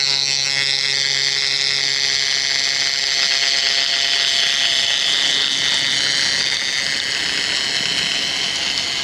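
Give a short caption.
N-scale model train, a Minitrix class 218 diesel locomotive hauling coaches, running past on the track: its small electric motor whines over the wheels rattling along the rails.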